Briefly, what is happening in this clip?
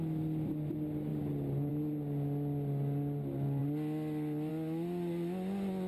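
Dirt-track race car engine at racing speed, heard from an onboard camera on the car.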